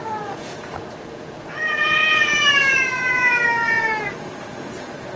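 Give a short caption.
Domestic cat giving two long, drawn-out meows. The first falls in pitch.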